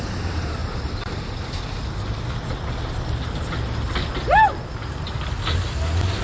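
An old square-body pickup truck towing a trailer drives past, its engine a low, steady rumble. About four and a half seconds in, a short high call rises and falls over it.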